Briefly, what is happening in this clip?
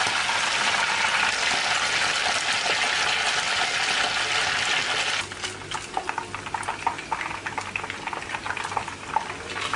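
Chicken pieces deep-frying in hot oil in a non-stick wok.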